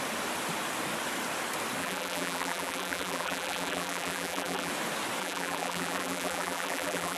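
Steady, even rushing of flowing water, which cuts out for an instant near the end.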